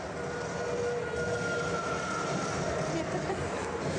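Indoor dark ride vehicle running steadily along its track, a continuous noise with a low rumble and a faint held tone through the middle.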